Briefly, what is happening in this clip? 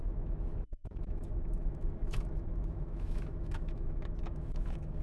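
Steady low drone of a car in motion, engine and road noise.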